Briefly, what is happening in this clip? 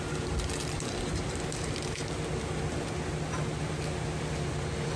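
Light handling sounds of a sandwich being put together: lettuce and a soft bun top set on a plate and pressed down.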